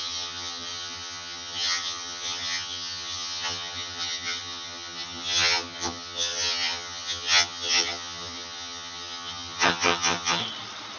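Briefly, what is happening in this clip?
A flat spatula stirring and scraping a spinach, eggplant, potato and shrimp curry in a wok.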